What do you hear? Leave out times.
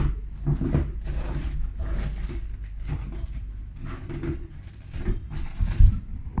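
Irregular rustling and handling noises from someone rummaging for a jig head.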